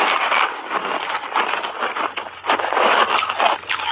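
Refrozen shaved ice coated in matcha powder being chewed in the mouth: dense, irregular crunching and crackling, picked up close by a lapel microphone. The crunching is loudest near the start and again through the second half.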